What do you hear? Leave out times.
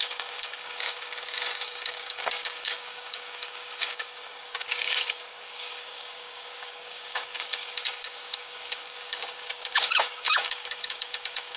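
Hand ratchet wrench clicking in short, irregular runs, with metal scrapes and knocks, as the alternator's top mounting bolts are turned in.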